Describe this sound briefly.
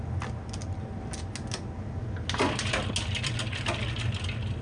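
Baby anago eels (noresore) and their water tipped from a plastic tub into a stainless-steel bowl of water, splashing, with small clicks of plastic and metal.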